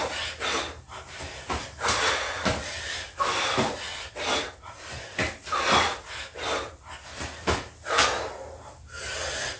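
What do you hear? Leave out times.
A man breathing hard and gasping from the exertion of doing burpees.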